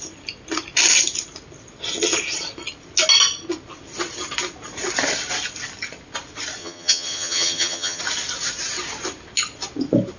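Hot noodles slurped from chopsticks in several short, loud bursts, followed by a longer, softer rustling and sniffing as a paper tissue is pressed to the nose, and a soft low thump near the end.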